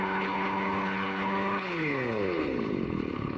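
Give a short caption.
Small two-stroke engine of an electric-start BC2600 brush cutter revving up to a steady high speed.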